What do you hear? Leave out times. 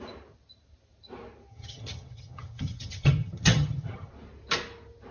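Scattered clicks and knocks.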